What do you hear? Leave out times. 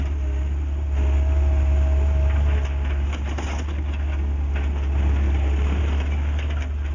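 Diesel engines of a Cat 303.5 mini excavator and a tracked skid steer running steadily under load, while steel buckets scrape through and crunch broken asphalt chunks.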